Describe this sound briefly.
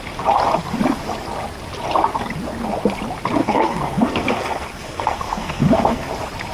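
Canoe paddle strokes through calm river water: repeated irregular splashes and gurgles as the blade dips and pulls, with water running along the hull.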